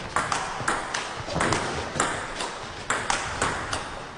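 Table tennis rally: the celluloid-type ball clicking sharply off the paddles and the table, about two hits a second in an even back-and-forth rhythm.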